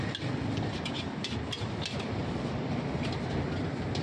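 Long-handled metal ladle scraping and clinking against a large steel wok as fried rice is tossed, over a steady low rumble.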